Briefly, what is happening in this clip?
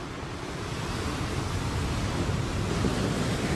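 Ocean surf.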